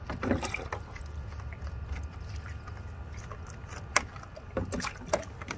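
Water splashing and sloshing in a plastic kiddie pool while a small dog is washed, with water poured from a cup over its back. There are a few short sharp splashes, the loudest just after three and a half seconds in, over a steady low rumble.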